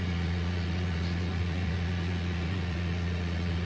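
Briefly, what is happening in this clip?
Fire engines idling at the scene: a loud, steady low engine drone.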